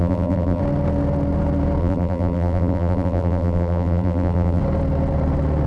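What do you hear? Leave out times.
Side-by-side UTV's engine and drivetrain running steadily while cruising on pavement, with tyre and road noise, heard from inside the open cab.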